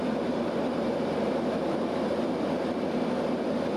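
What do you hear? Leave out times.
Propeller plane's engines droning steadily, heard inside the cabin.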